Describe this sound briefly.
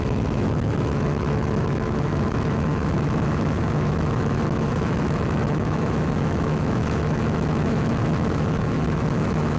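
Suzuki SV650's V-twin engine running at highway speed under wind rush, its pitch creeping slowly up as the bike keeps accelerating.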